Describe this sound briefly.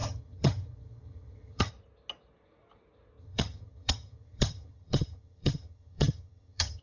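A series of sharp metal knocks as the piston rod is driven down into the Graco paint sprayer displacement pump's cylinder and packings: a few scattered strikes.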